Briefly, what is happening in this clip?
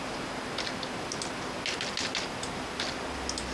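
Computer keyboard keys tapped in short, irregular clusters as shortcuts are entered, over a faint steady hum.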